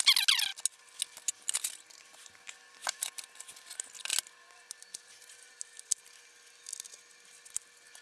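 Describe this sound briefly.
Cardboard packaging box being opened and unpacked by hand: scattered rustles, scrapes and light taps of cardboard and contents.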